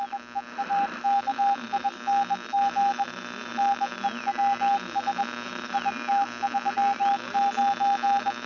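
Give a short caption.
Morse code sent as a steady beeping tone, keyed in a running pattern of dots and dashes, over a bed of radio-like hiss and static.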